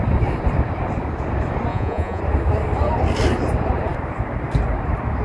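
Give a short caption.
Outdoor sideline ambience of a soccer match: a steady low rumble under faint distant voices.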